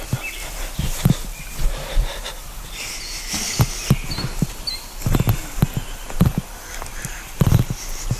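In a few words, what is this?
footsteps, bird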